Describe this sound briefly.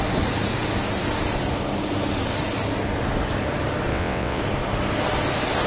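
Steady hissing background noise of a machine workshop.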